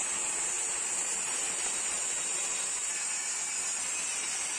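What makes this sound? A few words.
circular saw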